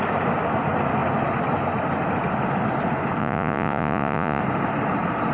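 Yanmar AW82V combine harvester's diesel engine and machinery running steadily while it cuts rice, an even hum with no changes in pace.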